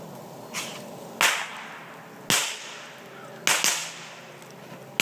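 Shotgun shells cooking off in a bonfire: five sharp, loud pops roughly a second apart, two of them in quick succession near the middle, each with a short ring-out. A softer pop comes just before the first.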